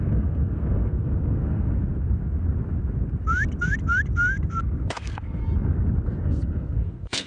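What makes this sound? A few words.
rifle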